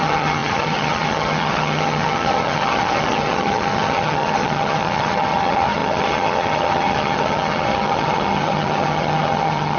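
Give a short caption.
Sawmill band saw running steadily: an even whirring hiss with a high whine held at one pitch.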